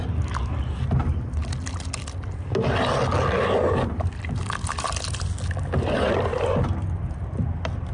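Metal ladle stirring hot milk in an aluminium pot: the milk swishes in swells as the ladle sweeps through it, and the ladle scrapes and clinks against the pot now and then.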